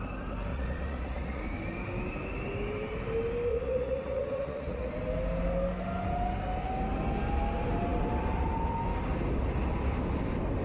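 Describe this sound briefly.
Croatian Railways train gathering speed, heard from the driver's cab.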